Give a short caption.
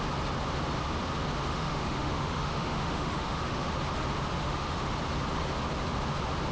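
Helicopter in flight: a loud, steady drone of engine and rotor with a low hum underneath.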